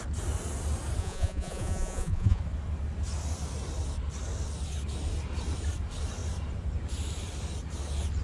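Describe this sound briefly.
Aerosol spray-paint can hissing as paint is sprayed in long steady passes, broken by many short pauses where the nozzle is let go.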